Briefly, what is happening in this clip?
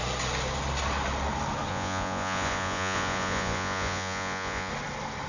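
A car drives past on a rain-wet street.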